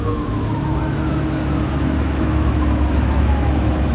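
Mercedes-Benz coach's diesel engine rumbling as the bus pulls away, under a siren-style wail that falls slowly in pitch and starts again with a rise about half a second in.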